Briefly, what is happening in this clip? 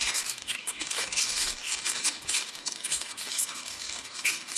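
Plastic Lego bricks clattering and clicking against one another in quick, irregular bursts.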